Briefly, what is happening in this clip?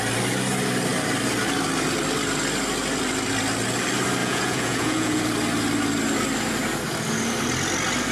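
Off-road 4x4's engine working through deep mud ruts, its revs rising and falling again and again, heard from on board the vehicle.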